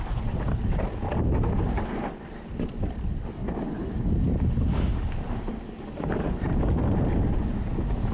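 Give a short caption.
Mountain bike descending a loose dirt trail, heard through a ride-mounted camera: a rumble of wind buffeting the microphone that rises and falls with the rider's speed, over tyre noise on dirt and frequent short rattles and clicks from the bike.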